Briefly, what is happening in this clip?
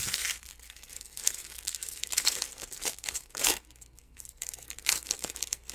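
Donruss football card pack wrappers being torn open and crinkled by hand, with the cards inside handled.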